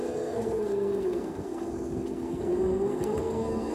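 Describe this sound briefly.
Traxxas TRX-4 RC crawler's electric motor and drivetrain whining as it crawls over rocks, the pitch rising and falling again and again with the throttle. Low rumbling underneath.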